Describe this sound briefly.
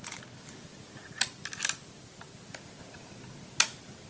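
A statue's long decorative chain being handled and threaded: irregular light clinks and clicks of the links.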